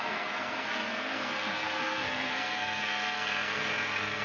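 Engine of a powered paraglider (paramotor) running overhead: a loud, steady drone with an unchanging pitch.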